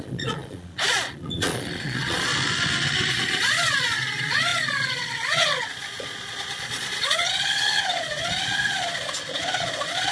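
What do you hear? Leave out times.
Corded electric drill with a paddle mixer stirring cement-based waterproofing slurry in a metal bucket.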